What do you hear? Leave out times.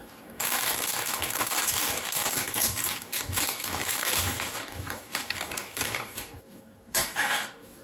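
Kitchen handling sounds while making noodles: cookware and utensils clink and clatter.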